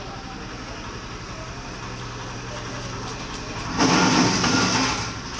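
A knife scraping scales off a large carp: one loud scratchy rasp, about four seconds in, lasting just over a second, over a steady low hum and market din.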